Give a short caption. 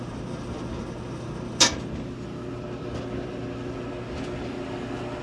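Whirlpool Duet gas dryer (WGD9200SQ1) running with a steady motor and blower hum, working again after a new control board cleared its F01 no-start fault.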